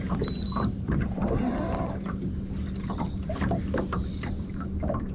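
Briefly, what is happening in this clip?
Small waves slapping against the side of a fishing boat in irregular splashes and light knocks, over a steady low hum.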